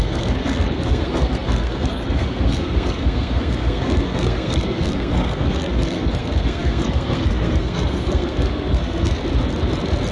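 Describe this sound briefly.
Vintage R1/9 subway car running through a tunnel, heard from inside the car: a steady low rumble of wheels on rail, with faint rapid clicks over it.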